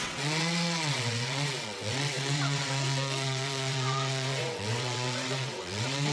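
Two-stroke chainsaw running at high revs, with the throttle eased off and opened again several times so the engine note dips and climbs back.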